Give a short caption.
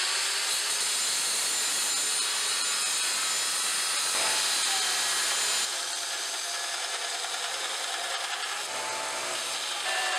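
Portable bandsaw cutting mild steel pipe and flat stock: a steady motor whine under the blade's rasp through the metal. The sound changes abruptly several times.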